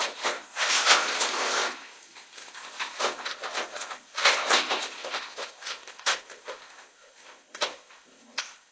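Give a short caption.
Sheet-metal computer case and cut panels being handled and shifted on a workbench.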